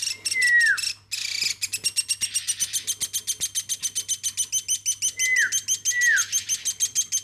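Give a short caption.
Hand-raised woodpecker chick calling without pause: a high, fast-pulsing trill.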